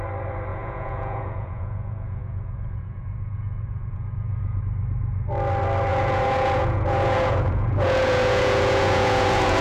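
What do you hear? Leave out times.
CSX freight train's locomotive horn.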